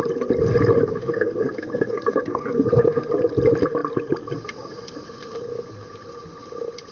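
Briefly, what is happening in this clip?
Underwater sound picked up through a camera housing: bubbling and rushing from scuba divers' exhaled air. It comes in several long loud spells with quieter stretches between them.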